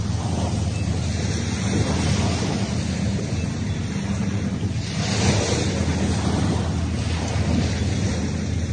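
Ocean surf breaking and washing up the beach, with wind rumbling on the microphone. The surf swells louder about half a second in and again around five to six seconds in.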